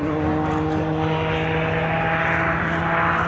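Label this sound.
car engine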